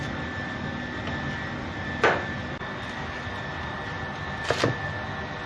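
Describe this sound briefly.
Kitchen knife chopping on a plastic cutting board.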